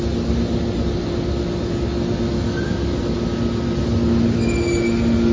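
Hydraulic scrap metal baler running, its power unit giving a steady mechanical hum with two low drone tones. It grows louder about four seconds in, and a few short high-pitched squeals follow as the press works.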